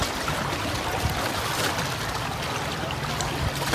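Water trickling and lapping around a small wooden fishing boat, a steady wash of noise with faint ticks and drips; it gets louder just before the end.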